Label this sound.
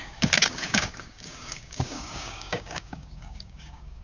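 plastic trim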